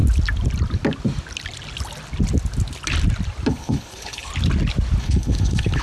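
Wooden canoe paddle strokes dipping and pulling through choppy lake water, each stroke splashing, over a steady low rumble of wind on the microphone. There is a quieter lull about one and a half seconds in before the strokes pick up again.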